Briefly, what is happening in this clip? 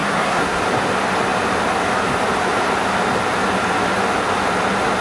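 Steady flight-deck noise of an MD-80 in the climb: an even rush of airflow with the engines' hum beneath it and a faint, steady high tone.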